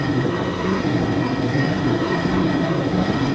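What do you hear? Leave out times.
Helicopter cabin noise in flight: a steady engine and rotor drone with several constant high whining tones over it, heard from inside the cabin.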